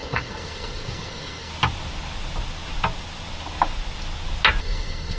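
Light clicks and taps of hand tools and bolts being worked on a car's differential, about half a dozen spaced irregularly, the loudest about four seconds in.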